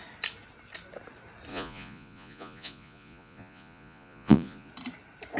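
Close-up eating sounds: soft clicks of chewing, lip smacks and fingers working rice on plates. About four seconds in comes a single sharp knock as a glass mug is set down on the table. Near the end there is a brief voice.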